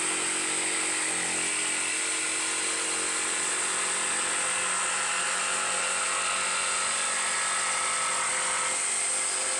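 Corded jigsaw running steadily at full speed, its reciprocating blade cutting a curve through a sheet of plywood, with a high-pitched motor whine.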